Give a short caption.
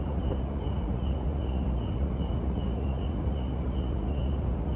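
Night insects, crickets among them.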